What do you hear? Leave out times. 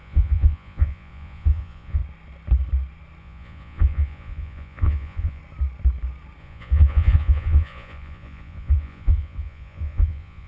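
Gusty wind buffeting the microphone of a helmet-mounted action camera.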